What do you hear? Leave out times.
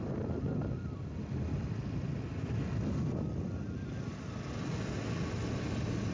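Motorcycle running along the road.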